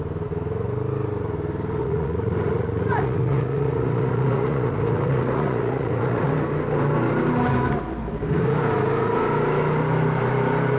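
Motorcycle engine running at low speed, its pitch shifting a little with the throttle; it drops off briefly about eight seconds in and then picks up again.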